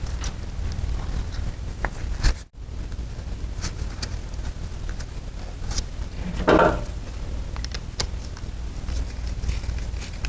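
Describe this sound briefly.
Scattered light clicks and knocks of things being handled, over a low steady hum.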